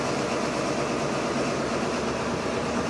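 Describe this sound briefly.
Class 202 (DR V 100) diesel-hydraulic locomotive under way, its diesel engine running steadily at a constant pitch over the rolling noise of wheels on the rails.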